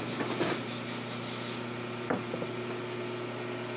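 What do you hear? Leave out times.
Steady hum of workshop machinery, with a few sharp metallic clicks from handling parts on a diesel cylinder head, three of them loud.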